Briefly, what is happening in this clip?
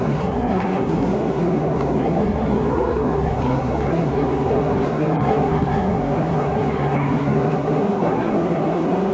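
Volvo 7000A CNG articulated bus driving, heard from inside the passenger cabin.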